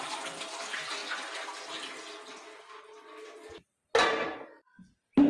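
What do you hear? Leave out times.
Tap water running and splashing into a steel bowl of raw chicken pieces in a stainless steel sink as the chicken is washed.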